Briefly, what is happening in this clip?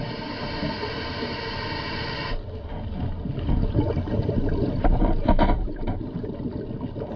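Underwater sound picked up on a reef: a low rumbling water noise with scattered clicks and crackles.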